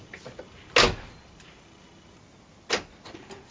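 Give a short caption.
Clicks and clacks of a 1999 Chevy Tahoe's front door latch, interior handle and lock being worked to test a newly replaced inside door handle.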